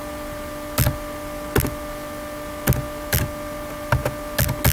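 Computer keyboard keys pressed one at a time, about nine separate clicks coming closer together towards the end, over a steady faint electrical hum.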